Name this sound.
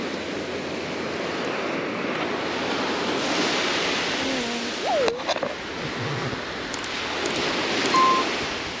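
ocean waves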